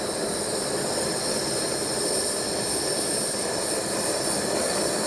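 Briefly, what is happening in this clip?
Two propane torch burners firing into a small vortex-style furnace, a loud steady rushing hiss.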